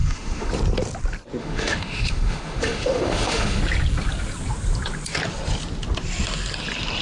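Water sloshing against the hull of a small fishing boat over a steady low rumble, with scattered sharp clicks and knocks, the loudest a little under three and a half seconds in.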